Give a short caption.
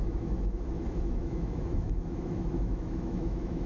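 Steady low rumble of road and engine noise inside a moving car's cabin at highway speed.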